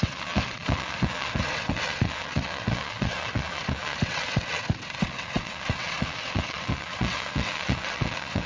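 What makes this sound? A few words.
firecrackers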